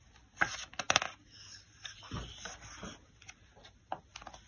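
Page of a picture book being turned by hand: a few short paper rustles and flaps, the loudest about a second in, followed by faint scattered handling ticks.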